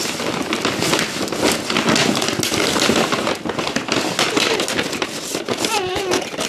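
Cardboard cake box being handled and opened: irregular rustling, scraping and small knocks of the cardboard.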